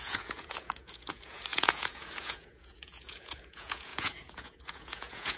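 Thin clear plastic wrap crinkling and tearing as it is peeled off an iPod Classic by hand, in irregular crackles with a louder rustle about one and a half seconds in.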